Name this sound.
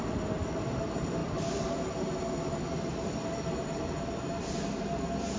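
train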